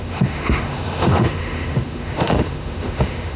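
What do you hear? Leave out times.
Large scissors prying and cutting at a taped cardboard shipping box: irregular scrapes and clicks.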